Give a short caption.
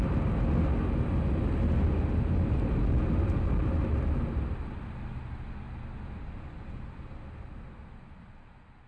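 Train crossing an overhead steel railway bridge.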